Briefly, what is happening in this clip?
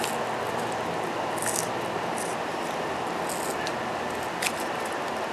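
Flathead screwdriver prying and scraping in the sawn groove of a golf ball, levering its plastic shell off the rubber core: scattered short scratchy scrapes and creaks.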